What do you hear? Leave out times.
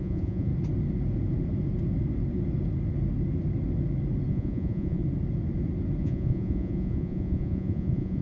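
Steady cabin noise of a Boeing 737-800 in flight, heard inside the cabin: a deep, even rumble from its CFM56-7B turbofan engines and the airflow, with a faint steady high whine over it.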